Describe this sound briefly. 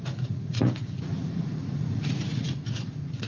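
A cardboard product box being opened and its plastic packaging handled: scattered sharp clicks and snaps of plastic being popped loose, with light rustling between them.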